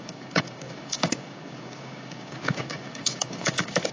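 Computer keyboard keystrokes: about a dozen separate key clicks at uneven spacing, typing a terminal command, with a quicker run of keys near the end.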